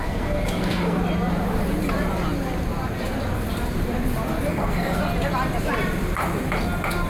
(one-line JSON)
{"title": "Wu Fu Nong, Shanghai - In the alley", "date": "2013-11-25 17:16:00", "description": "Shopping street sounds, The crowd, Mall pedestrian zone, Walking into the alley, Binaural recording, Zoom H6+ Soundman OKM II", "latitude": "31.24", "longitude": "121.48", "altitude": "19", "timezone": "Asia/Shanghai"}